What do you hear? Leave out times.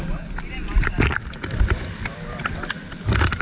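Water sloshing and gurgling around a camera at the surface, with a few sharp knocks.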